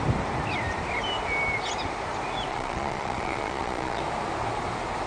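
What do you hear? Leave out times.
Wild birds chirping and whistling outdoors.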